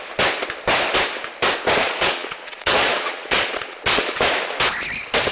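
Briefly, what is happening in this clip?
Jorge "Super Show" 100-shot fireworks cake firing.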